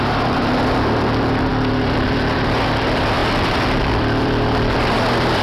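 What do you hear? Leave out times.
Quad (ATV) engine running at a steady pace while riding along a gravel track, with a constant rushing noise over it.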